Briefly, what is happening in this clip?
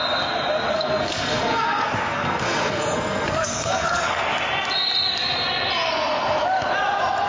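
Basketball game in a large, echoing gym: a basketball bouncing on the hardwood floor, short high shoe squeaks and players' voices calling out.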